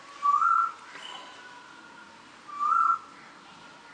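Short whistle-like call, a brief slightly rising note, heard twice about two and a half seconds apart over a faint steady tone.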